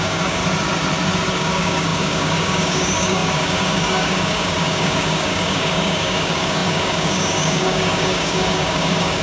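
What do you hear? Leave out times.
Fiber laser marking machine running while it engraves an aluminium plate.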